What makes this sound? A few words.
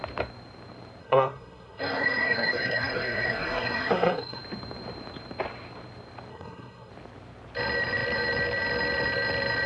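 telephone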